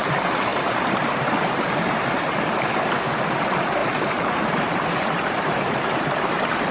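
Shallow, rocky stream water rushing over stones in a steady, even flow.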